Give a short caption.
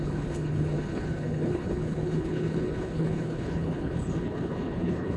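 Cabin noise of a Boeing 737-700 rolling on the ground after landing: its CFM56 jet engines and airflow make a steady rumble with a low hum.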